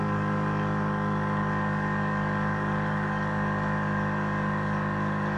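Slime 12-volt portable air compressor running with a steady, unchanging drone, pumping up the air tank that feeds the tank's air cannon.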